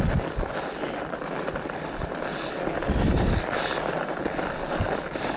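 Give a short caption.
Fat bike rolling over packed snow: the wide tyres give a steady rolling hiss, with scattered thumps and rattles as the bike goes over bumps.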